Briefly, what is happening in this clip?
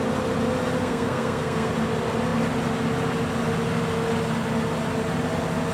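Self-propelled forage harvesters chopping maize, with tractors running alongside: a loud, constant machine drone holding a steady pitch.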